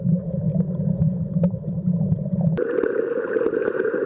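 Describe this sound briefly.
Muffled underwater rumble with gurgling water, as heard below the surface of a pool.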